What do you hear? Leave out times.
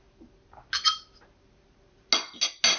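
Kitchen handling sounds: a string of separate clicks, knocks and taps of a knife, plate and cutlery.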